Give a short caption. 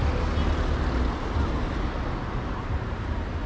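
City street traffic noise, steady.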